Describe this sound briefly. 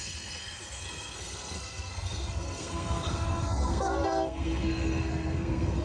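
Double-stack container train rolling past at close range, its steel wheels squealing thinly over a steady rumble.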